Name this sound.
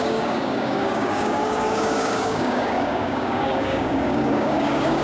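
race car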